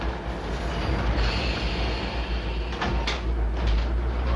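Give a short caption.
Streetcar or train running on rails: a steady rumble and rattle of wheels on track.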